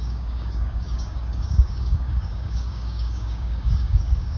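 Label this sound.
bird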